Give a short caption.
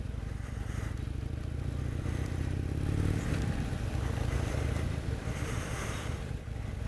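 Harley-Davidson Sportster 883's air-cooled V-twin engine running under the rider on the move.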